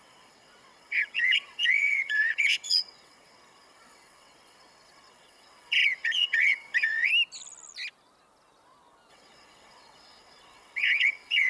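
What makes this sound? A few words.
songbird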